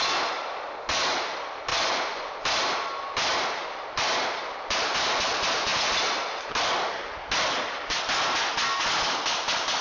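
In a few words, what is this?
pistol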